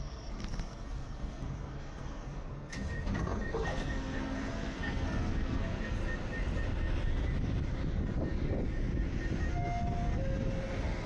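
Baltimore Metro subway train running past the platform, its rumble and wheel noise growing louder about two and a half seconds in. A high beeping tone sounds for a few seconds.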